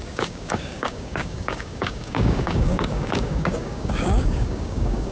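Rain ambience with a low thunder rumble building from about halfway through. Over it runs a string of about a dozen sharp, evenly spaced knocks, roughly three a second, which stop about two-thirds of the way in.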